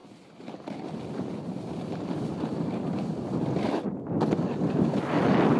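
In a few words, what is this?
snowboard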